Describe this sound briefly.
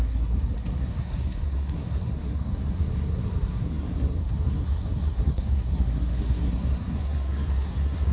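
Car interior noise while driving: a steady low rumble of engine and road heard inside the cabin.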